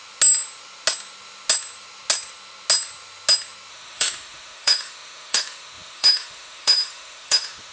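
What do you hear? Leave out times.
Ball-peen hammer forging a steel spear-head blank on a round steel-block anvil.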